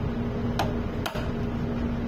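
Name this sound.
metal tapping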